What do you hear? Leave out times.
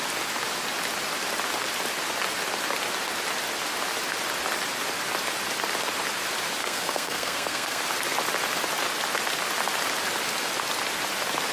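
Steady rain falling: an even hiss with scattered soft droplet ticks.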